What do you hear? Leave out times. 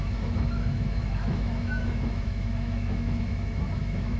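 Cabin running noise of an electric airport train in motion: a steady low rumble with several constant hums.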